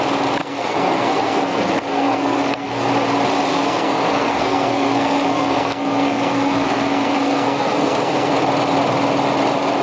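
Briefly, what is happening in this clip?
Dürkopp Adler BEL-ROB industrial sewing machine running steadily on tarpaulin, a loud constant mechanical hum with a few brief dips.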